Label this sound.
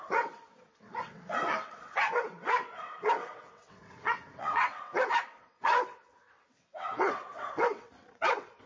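dog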